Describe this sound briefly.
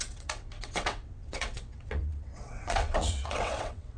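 Clear plastic clamshell blister packaging being pried open and handled: a quick run of sharp plastic clicks and snaps.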